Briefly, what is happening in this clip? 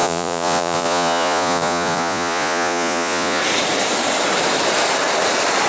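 Ocean surf washing onto a sandy beach in a steady rush, with wind blowing across the microphone.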